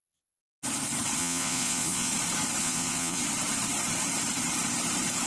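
A second of dead silence, then chicken sizzling steadily as it cooks.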